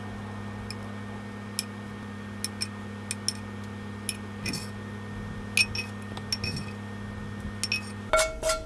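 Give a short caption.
Wooden chopsticks clicking lightly against a frying pan and a ceramic plate as pieces of glazed pork are lifted and set down, one scattered click at a time, over a steady low hum.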